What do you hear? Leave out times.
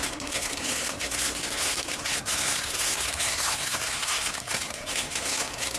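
Three-layer aluminium foil crinkling and crackling as it is folded and pressed tight by hand around meat to seal it, the Texas crutch wrap.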